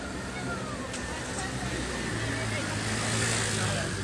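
Street crowd chatter mixed with a motor scooter's engine running as it passes. The engine hum grows louder near the end.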